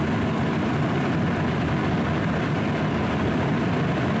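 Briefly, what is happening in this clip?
Steady engine and airflow noise of an aircraft in flight, heard on board.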